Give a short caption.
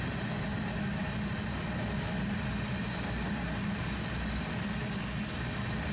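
Freight train of tank cars rolling past close by: the wheels and trucks on the rails give a steady rumble and rolling clatter, with faint steady high-pitched tones above it.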